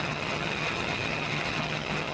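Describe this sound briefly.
Small waterfall pouring into a rock pool: a steady, even rush of falling water, with faint voices now and then.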